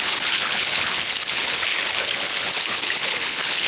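Heavy rain pouring steadily onto a flooded street, the drops splashing into standing water.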